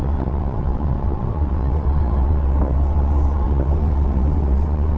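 Steady wind buffeting and road noise in the open cabin of a 1999 Mercedes SLK 230 Kompressor cruising with its roof down.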